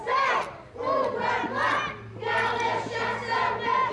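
A group of children's voices shouting together in short, repeated loud calls.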